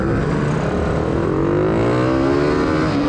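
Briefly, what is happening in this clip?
Bucci BR12 GP minibike's engine heard onboard at race pace. Its pitch climbs through the gears and drops off for the corners, over and over.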